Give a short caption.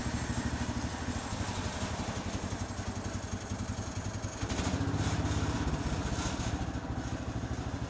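Small gas engine of a homemade bandsaw mill running steadily.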